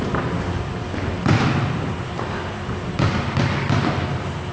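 Volleyball thumps echoing in a gymnasium: one sharp hit about one and a half seconds in, then three lighter ones between about three and four seconds in, over the hall's background hubbub.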